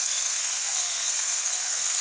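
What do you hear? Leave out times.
Steady rain ambience: an even hiss of falling rain that does not change.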